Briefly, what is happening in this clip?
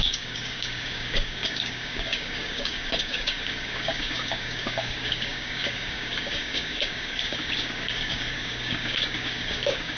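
German shepherd gnawing on a rawhide chew: irregular wet clicks and crunches, over a steady low hum.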